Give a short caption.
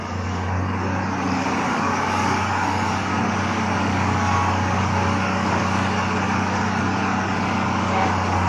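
Kobelco long-reach excavator's diesel engine running steadily, a constant low drone, while the machine swings its boom and works its bucket.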